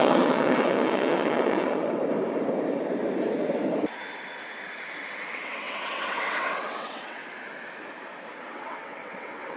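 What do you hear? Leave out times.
A formation of display jets passing.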